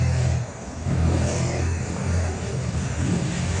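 A motor vehicle's engine running close by: a steady low drone that dips briefly about half a second in, then carries on.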